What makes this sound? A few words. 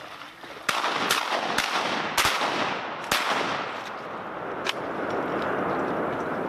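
shotgun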